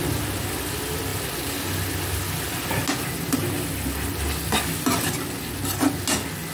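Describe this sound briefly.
Thick tomato curry base sizzling steadily in a metal pan while a metal spoon stirs it, scraping and clinking against the pan a few times.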